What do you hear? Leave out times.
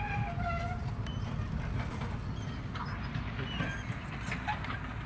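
Distant hydraulic excavator working on demolition rubble: a steady low rumble.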